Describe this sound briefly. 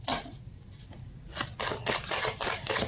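A deck of tarot cards being handled and shuffled.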